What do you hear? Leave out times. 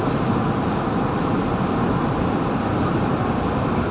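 Steady road and tyre noise heard inside a car's cabin while driving at motorway speed.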